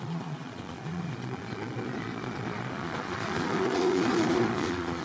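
A motor vehicle going past, its sound swelling to a peak a little past halfway and then fading.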